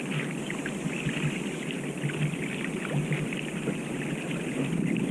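Water gently lapping and trickling against a plastic sit-on-top kayak's hull, a steady soft wash with small ticks, swelling into a few slightly louder sloshes about four and a half seconds in.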